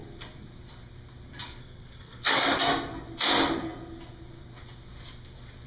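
Mechanical clunks and rattles of X-ray equipment being positioned: two loud knocks with short rattles about two seconds in and one more a second later, with a few light ticks before them.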